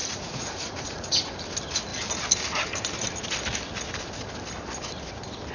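A dog whining and yipping in play, with many sharp little high clicks and jingles throughout.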